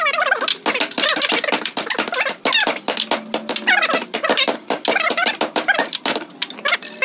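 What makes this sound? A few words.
hatchet chopping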